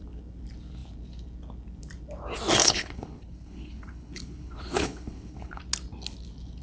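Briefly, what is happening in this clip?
Close-up eating sounds of star apple flesh taken from a spoon and chewed: a scatter of small wet mouth clicks.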